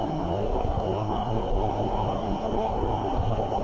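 Steady low rumble of room background noise with a faint high whine held throughout; nothing starts or stops.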